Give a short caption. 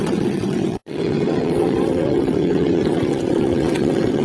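Chainsaw running while cutting a fallen tree trunk.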